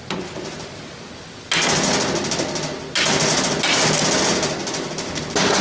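Hammer blows on a hand impact driver seated in slotted cap screws, tightening the screws that hold a lathe apron to its saddle. There are five sharp strikes, the first about two seconds in, and each one trails off.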